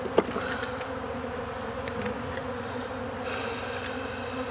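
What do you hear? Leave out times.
Honey bees buzzing in a steady drone around an opened hive.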